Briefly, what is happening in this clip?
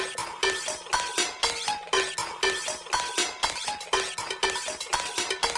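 Metal pots and pans clanging in a quick, rhythmic run, each strike ringing briefly at its own pitch.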